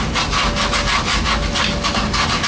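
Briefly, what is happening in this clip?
Stiff hard-bristle paintbrush scrubbing wet acrylic paint onto a canvas.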